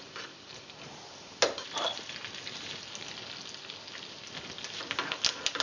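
Curry leaves, cumin and pepper sizzling in very hot ghee in a small tempering pan (tadka) as a metal spoon stirs them: a steady sizzle with sharp crackles, and a quick run of crackles near the end.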